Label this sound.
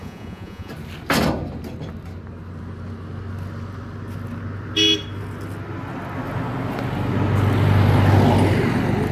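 vehicle horn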